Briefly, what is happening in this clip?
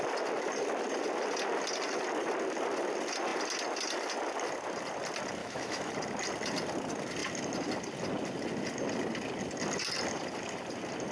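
Bicycle rolling along a stone-slab paved path: a steady rush of tyre and wind noise, with scattered sharp clicks and rattles.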